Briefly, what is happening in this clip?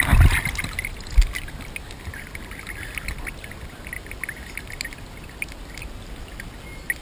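Water sloshing and splashing around a waterproof camera housing as it is dipped in and out of the water, with scattered clicks and knocks.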